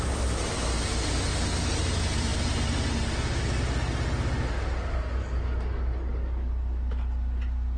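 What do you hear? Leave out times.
Wood-Mizer LT15 Wide bandsaw mill's engine running under load while the band blade saws through an eastern white pine log, a dense hissing whine over the engine.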